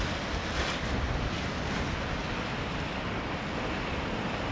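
Tiber in flood, its churning water rushing and splashing in waves: a steady, even noise, with wind buffeting the microphone.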